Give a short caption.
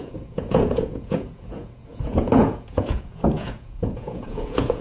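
Plastic shrink wrap being slit, torn and crinkled off a cardboard box, with irregular taps and scrapes as the box is handled.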